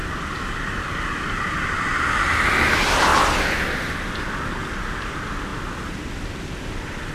Soška cesta, Solkan, Slovenia - Road from Nova Gorica to Plave, near Solkan dam
Beside main road from Nova Gorica to Plave, near Solkan dam.
Recorded with Lom Uši Pro, Olson Wing array.
Slovenija, 8 October 2020, 10:04